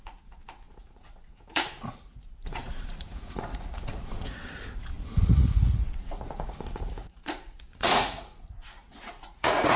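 Pliers and fingers working a small bimetal disc thermostat, a KSD301, free of its wiring and mount in an electric convector heater: scraping and rustling handling noise with several sharp clicks.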